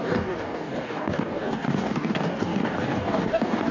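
Crowd chatter, several voices at once, with scattered sharp taps and clicks throughout.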